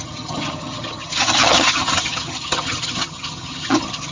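Pigs eating at a trough, with a short, loud rushing pour about one and a half seconds in as feed is tipped in from a scoop.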